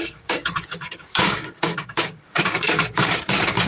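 A spatula knocking and scraping against the side of a metal pot as ground turkey is chopped up and stirred: a quick, irregular run of clacks.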